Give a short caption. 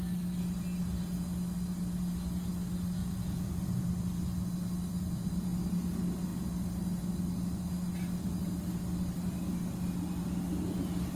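Interior of a CTA 2600-series rapid-transit railcar.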